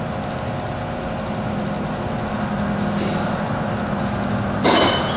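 Metal tools clanking on the tractor during hands-on repair work: a faint knock about two and a half seconds in, then one sharp clank about four and a half seconds in, over a low steady hum.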